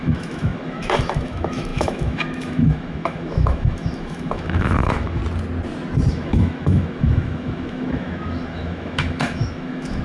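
Plastic and metal parts of a cordless pressure washer (gun, lance and nozzle fittings) handled and set down on a wooden table: scattered clicks and knocks, the loudest about half a second in.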